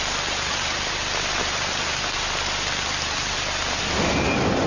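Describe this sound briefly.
Rain and spray falling on rainforest leaves: a steady hiss with a fine patter of drops.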